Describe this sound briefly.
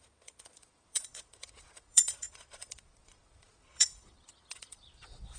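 Metal parts of a chainsaw mill clicking and clinking as a rail is handled and fitted into its bracket by hand.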